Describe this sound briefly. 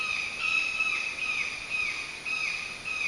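Forest ambience.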